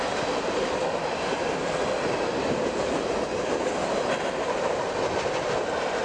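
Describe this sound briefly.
CN manifest freight train's covered hopper cars rolling past, a loud, steady noise of wheels on rail.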